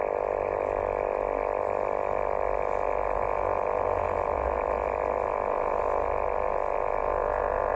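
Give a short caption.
Yaesu portable transceiver's speaker putting out steady buzzing interference noise on the 6 m band in USB mode, with a few steady tones in it; the QRM holds the S-meter at about S8 and would mask weak signals.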